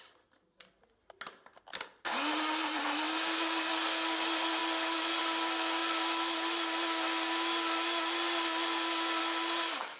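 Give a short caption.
Ikohs ABDA Slim 230 W portable blender blending mango pieces, run by pressing the cup down onto the base.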